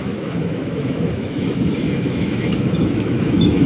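BKM-60102 tram running along the track with a steady low rumble that grows a little louder near the end, with faint high squeaks near the end.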